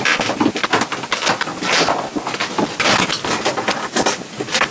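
Irregular light clicks and knocks of the Atari 1040STF's plastic case being handled and turned over, with a screwdriver working at screws on its underside.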